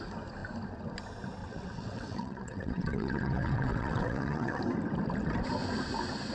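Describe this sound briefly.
Scuba diver breathing through a regulator underwater: a short hissing inhale.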